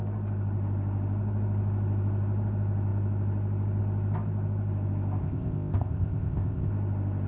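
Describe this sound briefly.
1998 JCB 214E Series 3 backhoe's diesel engine running steadily while the backhoe boom and bucket are worked.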